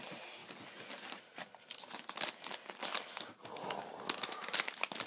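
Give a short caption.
Notebook-paper cutouts rustling and crinkling as hands move them about, with many irregular sharp crackles.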